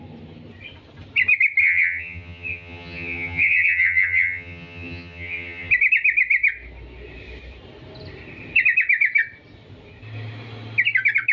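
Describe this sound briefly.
Yellow-vented bulbul (trucukan) singing.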